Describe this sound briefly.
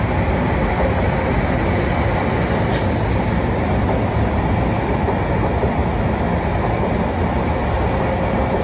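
Electric multiple-unit passenger train running past on the main line, a steady loud rumble of wheels on rail.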